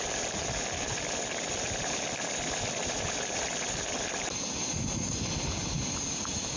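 A pot of bolognese sauce simmering with a steady hiss. About four and a half seconds in, it cuts to pasta at a rolling boil in a mess tin, bubbling loudly and unevenly.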